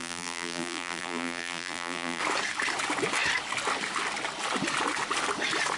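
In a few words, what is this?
water, pigs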